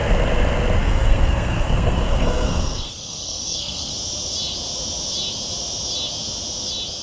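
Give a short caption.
Outdoor insect chorus: a steady high buzz of insects over low rumbling ambient noise.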